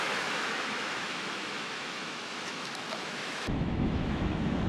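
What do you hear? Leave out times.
Wind buffeting the microphone over the hiss of breaking surf.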